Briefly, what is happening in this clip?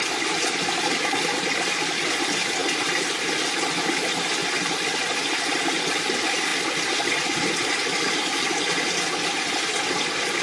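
Steady rush of flowing water, an even noise that does not change.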